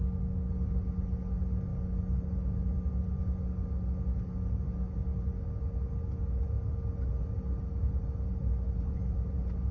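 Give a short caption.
Cabin noise of a Bombardier CRJ-700 regional jet taxiing: a steady low rumble of the wheels rolling over concrete, with the even hum and a few steady tones of its rear-mounted General Electric CF34 turbofans at idle thrust.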